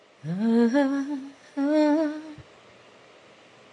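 A woman humming two short phrases with her mouth closed: the first slides up into a held note about half a second in, and the second, a held note, ends a little after two seconds.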